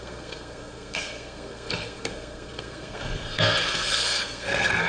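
Playing cards being dealt and slapped down onto a table mat: a few sharp snaps, the loudest about three and a half seconds in with a short rustle around it. A held tone comes in near the end.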